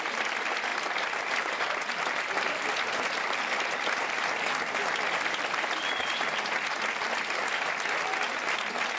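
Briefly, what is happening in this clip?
A large crowd applauding steadily and without a break.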